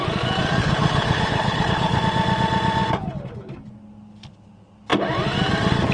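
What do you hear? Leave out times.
Predator 3500 inverter generator's single-cylinder engine, long unused, fires up, climbs to a steady run.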